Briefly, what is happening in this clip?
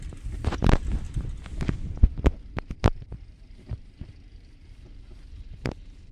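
Bicycle ridden over a bumpy forest path: irregular rattling clicks and knocks from the bike.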